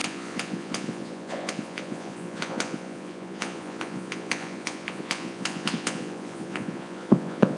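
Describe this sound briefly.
Chalk writing on a blackboard: an irregular run of small taps and clicks as the symbols are written, over a steady low room hum.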